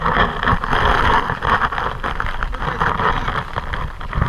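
Handling noise from fingers rubbing and tapping on a GoPro's waterproof housing: an uneven scraping rustle dotted with small clicks and knocks.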